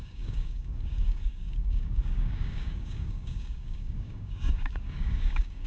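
Wind buffeting the camera microphone over the hiss and scrape of a ride down through snow, with a couple of short, sharp scrapes about four and a half seconds in.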